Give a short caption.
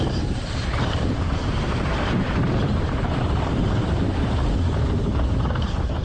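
Downhill mountain bike running at speed down a rough, rocky track: wind buffeting the microphone over a constant rumble and rattle of the tyres and bike.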